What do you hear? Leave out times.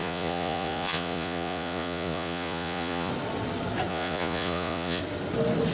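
Metal parts of a washing machine gearbox clinking and tapping as they are handled, with a few sharp clinks scattered through.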